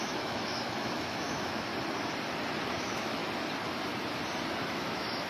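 Steady, even rush of a fast river's water flowing below.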